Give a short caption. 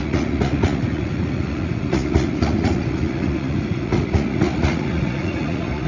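Loaded bauxite hopper wagons rolling past close by: a steady heavy rumble with frequent sharp wheel clacks.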